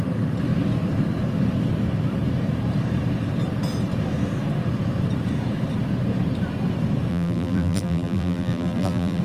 Recordist: Saso Puckovski
Description: Recorded on a clear day. Harbour sounds, people talking and industrial noises. Recorded with ZOOM H2N Handy Recorder.